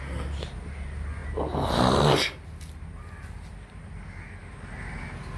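A crow cawing once, a single harsh call just under a second long about one and a half seconds in.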